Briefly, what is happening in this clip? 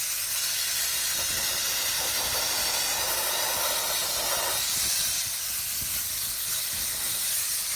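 Sandblasting: compressed air and abrasive grit jetting from a blast nozzle onto the steel boom of a JCB backhoe loader, a steady, loud hiss that does not let up.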